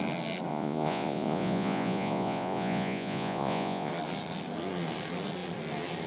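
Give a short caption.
Several racing underbone (bebek) motorcycle engines revving hard together. Their overlapping pitches keep rising and falling as the riders accelerate, shift and back off through the corners of a dirt grasstrack.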